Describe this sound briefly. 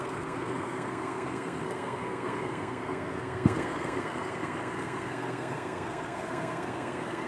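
Komatsu PC120-5 crawler excavator running and digging in soil.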